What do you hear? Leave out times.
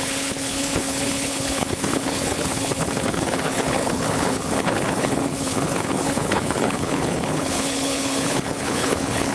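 3DR Solo quadcopter's motors and propellers humming steadily in a hover, heard from the drone itself, with the hiss of prop wash and wind on the microphone.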